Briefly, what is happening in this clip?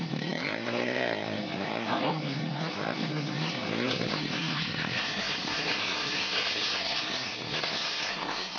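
Trail motorcycle engine running close by and revved up and down over and over.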